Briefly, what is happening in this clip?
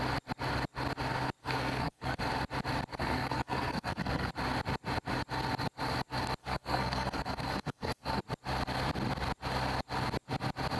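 A heavy engine, likely the truck or crane engine of a spa-moving rig, runs steadily with a constant hum.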